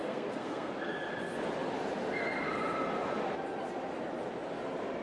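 A dog whining and yipping in a few short, high, steady notes over continuous crowd chatter.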